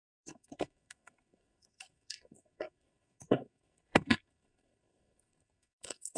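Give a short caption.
An Össur Miami LSO lumbar orthosis belt and its back pad being handled and fastened with hook-and-loop: a scatter of brief fabric rasps, scrapes and clicks at irregular intervals.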